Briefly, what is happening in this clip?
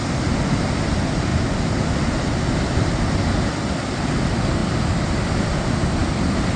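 Large waterfall in spate, swollen brown water pouring over granite into a gorge: a steady, loud, deep rush of falling water.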